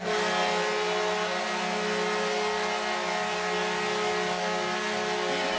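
Minnesota Wild goal horn sounding one long steady blast that starts abruptly, several low notes held together as a chord, signalling a goal scored.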